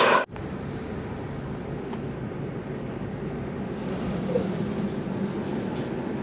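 Steady low rumble of a moving vehicle. A brief burst of louder noise with clicks cuts off abruptly under half a second in.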